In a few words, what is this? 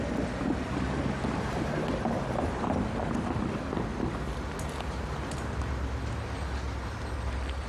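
freight train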